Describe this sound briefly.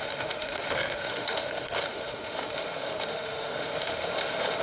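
Drift trike rolling down an asphalt road: a fast, crackling rattle from the wheels and frame on the tarmac, growing steadily louder as the trike gathers speed.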